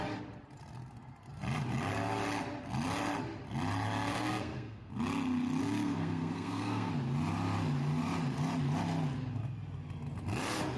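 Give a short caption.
Monster truck engine revving hard over and over, its pitch climbing and falling with each burst of throttle and dropping off briefly between bursts as the truck drives and wheelies.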